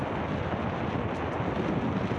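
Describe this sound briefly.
Steady rushing wind noise on the microphone of a handlebar-mounted camera on a moving bicycle.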